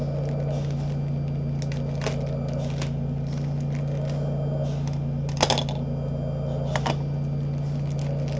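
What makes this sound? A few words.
machine hum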